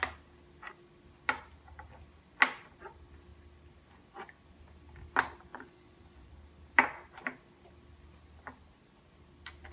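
Small wooden puzzle blocks and figures knocking and clicking against each other and a wooden base as they are picked up and set in place: a dozen or so irregular light knocks.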